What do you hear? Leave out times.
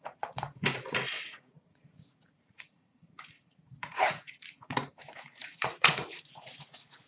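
Silver foil wrapper on a hockey card tin being torn and crinkled by hand as the tin is unwrapped and the inner card box lifted out, with light knocks of the box. Irregular crackling.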